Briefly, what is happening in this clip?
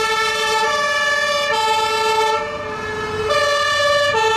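Fire engines' two-tone sirens sounding together and out of step, so their alternating high and low notes overlap into a jumble of tones.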